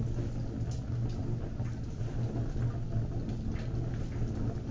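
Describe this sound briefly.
Fire burning with scattered small crackles and pops, over a steady low hum.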